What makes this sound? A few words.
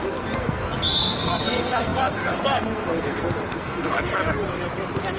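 voices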